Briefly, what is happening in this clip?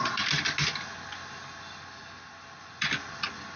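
Computer keyboard typing: short bursts of keystrokes with pauses between them.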